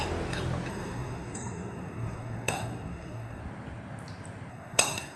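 A metal spoon clinking against a ceramic plate during a meal: a light clink about two and a half seconds in, then a sharper, louder one about four and a half seconds in.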